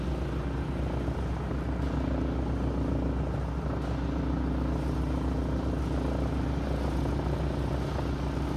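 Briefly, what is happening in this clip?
Harvard Mk II's Pratt & Whitney R-1340 Wasp nine-cylinder radial engine running steadily at low power, with its propeller turning, while the aircraft sits or taxis on the ground.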